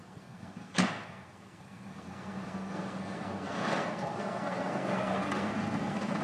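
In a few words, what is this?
pickup truck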